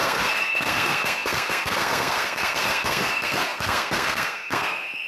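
A string of firecrackers going off in rapid, dense crackling pops for about five seconds, with a few last separate bangs near the end.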